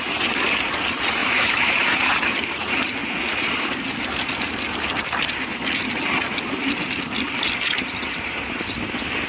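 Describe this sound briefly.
Steady rush of wind and road noise from riding a motor scooter through city traffic.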